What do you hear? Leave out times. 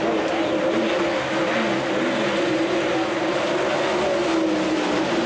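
A field of dirt late model race cars running laps on a dirt oval. Their V8 racing engines are loud and continuous, the pitch swelling and falling as the pack passes and accelerates off the corners.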